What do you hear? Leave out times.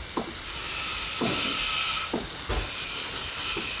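Vegetables sizzling in a grill pan over hot charcoal, a steady high hiss, with a knife making several sharp knocks as it cuts through vegetables onto a wooden board.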